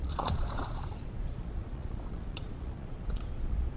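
Handling noise from an angler working a rod and reel: a short rustle in the first second, then two light sharp clicks about a second apart, over a low steady rumble.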